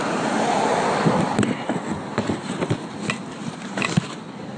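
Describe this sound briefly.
Handling noise on a handheld phone: a soft rustle that swells.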